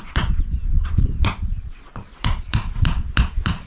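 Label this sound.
tapping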